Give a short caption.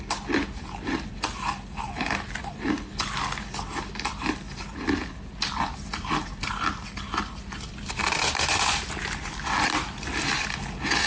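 Packed crushed ice being bitten and chewed.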